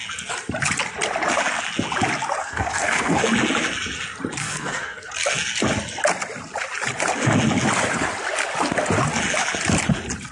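Choppy sea waves splashing and slapping against the hull of a small wooden outrigger boat, with irregular sharp knocks of water hitting the boat.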